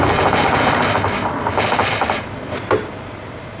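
Milling machine table being traversed along its leadscrew, a fast rattling whir that fades out about halfway through, followed by a single sharp click near the end.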